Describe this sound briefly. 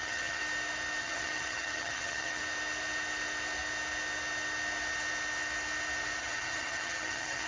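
Tacklife mini hot air gun running steadily, a fan whine over a rush of hot air. It is melting the solder and shrinking the tubing of a solder-seal wire connector.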